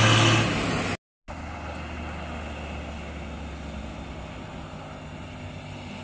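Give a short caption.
Diesel engine of a heavily loaded cargo truck labouring up a hill, its low drone growing louder as it passes close by. After a sudden cut.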